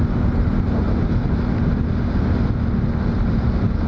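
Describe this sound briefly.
ATV engine running at a steady pace under way, its note shifting up a little a couple of times, with heavy wind buffeting on the microphone.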